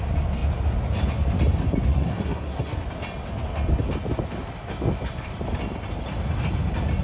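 Several Canadian Pacific diesel locomotives working in multiple, GP20C-ECO units among them, passing close by: a heavy engine rumble with the wheels clicking over the rail joints.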